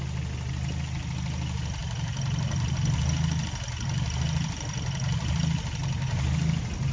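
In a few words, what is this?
car engine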